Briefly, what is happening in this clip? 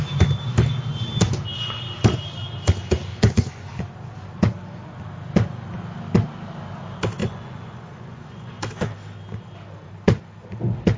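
Computer keyboard keystrokes: sharp single taps at an irregular pace, some in quick runs of two or three and some alone, as characters are typed in.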